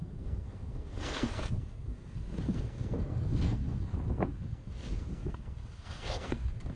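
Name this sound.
skis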